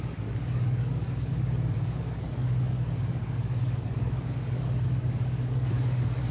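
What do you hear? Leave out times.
Speedboat engine running at a steady pace, a continuous low drone heard from on board the boat, with some wash of water and wind around it.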